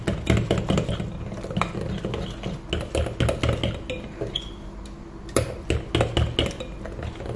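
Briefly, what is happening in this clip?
Wire whisk beating cocoa cake batter in a glass bowl.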